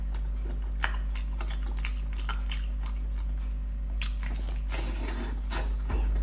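Close-miked chewing of spicy braised octopus: irregular wet mouth clicks and smacks as the rubbery flesh is chewed, with a longer hiss about five seconds in.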